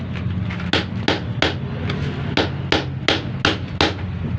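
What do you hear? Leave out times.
Hammer striking metal again and again: sharp single blows at uneven spacing, some in quick runs of two to four, with a steady low hum underneath.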